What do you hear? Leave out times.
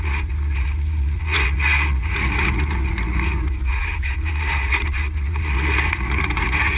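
ATV engine running steadily as the machine rides a rough dirt trail, heard close from a camera mounted on the ATV itself, with a few brief knocks from the bumpy ground.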